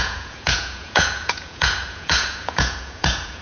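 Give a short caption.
Small axe hewing a split log on a stump.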